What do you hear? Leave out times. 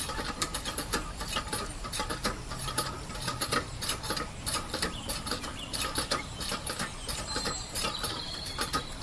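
A thin stream of water from a miniature hand pump's spout pouring into a small pond, a fast, irregular splashing crackle, with a few faint bird chirps.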